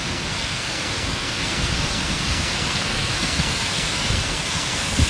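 Wind blowing on the camera microphone: a steady rushing noise with irregular low rumbling gusts and one sharper bump near the end.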